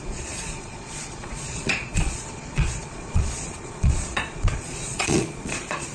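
Wooden rolling pin rolling out dough on a floured worktop, knocking and thumping against the surface as it is pushed back and forth: about ten irregular knocks, starting about two seconds in.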